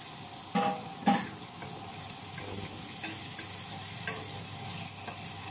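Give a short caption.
Food stir-frying in a hot pan.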